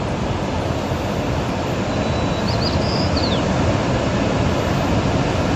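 Steady rumble of Pacific surf breaking on a wide sandy beach, mixed with wind on the microphone. A faint high chirp about two and a half seconds in.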